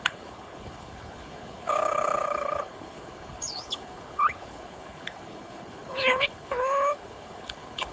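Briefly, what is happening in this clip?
Indian ringneck parakeet imitating a cat.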